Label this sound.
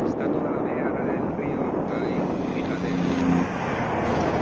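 road traffic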